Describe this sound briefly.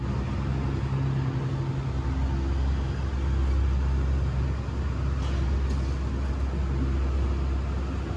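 Airport shuttle bus engine running with a steady low hum as the bus drives, heard from inside the cabin.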